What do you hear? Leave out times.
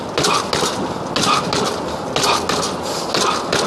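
Fists punching a hanging heavy bag.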